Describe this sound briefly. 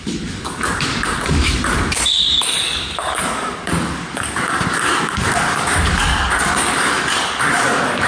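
Table tennis ball struck back and forth in rallies: a quick run of sharp pings and clicks off the bats and the table, with a short pause between points.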